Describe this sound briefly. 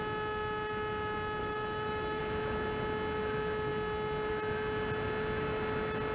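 Model aircraft's motor and propeller running, heard from a camera mounted on the plane: a steady pitched tone with overtones over airflow noise.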